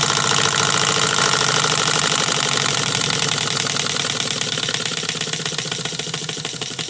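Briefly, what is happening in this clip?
A small Peanut Rider hot-air engine running with a steady mechanical noise.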